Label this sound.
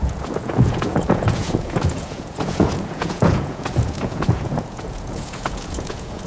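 steps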